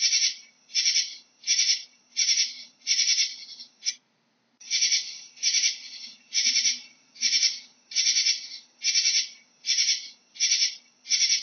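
Katydid calling: a regular run of short, buzzy, high-pitched chirps, about three every two seconds, with a brief break about three and a half seconds in.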